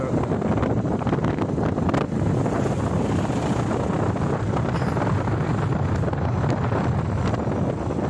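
Steady wind rush buffeting the microphone of a moving motorbike, with the bike's running and road noise underneath.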